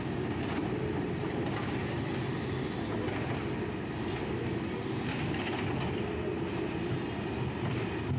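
Diesel engine of a backhoe loader running steadily under load while digging, with a dense low rumble and a few louder knocks near the end.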